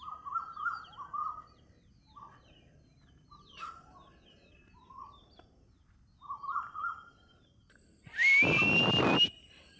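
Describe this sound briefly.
Alexandrine parakeets giving short chirping calls in scattered bursts.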